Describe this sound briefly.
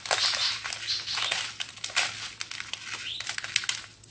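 Clear plastic strip of sealed diamond-painting drill bags crinkling as it is handled and turned, in irregular rustling bursts.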